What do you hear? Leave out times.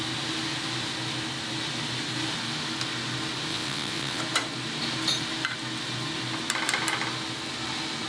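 Kitchen clatter of dishes, pots and metal utensils clinking and knocking.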